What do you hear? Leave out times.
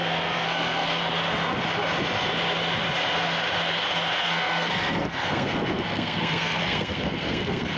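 Four CFM56 turbofan engines of an Airbus A340-300 running at taxi power.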